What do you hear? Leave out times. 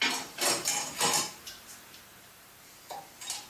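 Metal clinks and knocks as the wheel guard of a LIP 515 surface grinder is handled.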